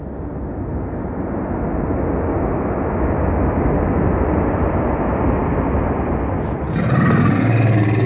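A low rumbling noise that builds steadily louder, with a deeper steady drone joining about seven seconds in.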